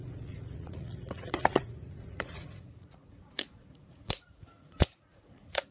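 Thick creamy slime poked with the fingertips, giving four sharp pops of trapped air about two-thirds of a second apart. Before that comes a low steady rumble with a quick cluster of crackling clicks as glossy clear slime is folded.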